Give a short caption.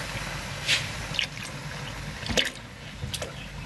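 Milk being poured from a packet into a pot of grated carrots and softened rice: a steady liquid pour and splash, with a few light knocks.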